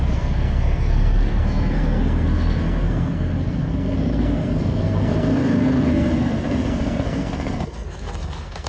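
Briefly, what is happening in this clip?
Handling of a Matador FreeRain32 packable nylon backpack: the fabric rustling and strap buckles and webbing clicking, in scattered sharp clicks.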